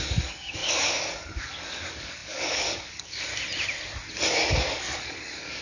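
A walker's breathing, coming in soft swells about every two seconds, with dull low thuds of footsteps and a few short chirps from a small bird.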